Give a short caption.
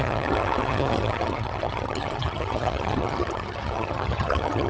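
Brook water rushing steadily over the pool.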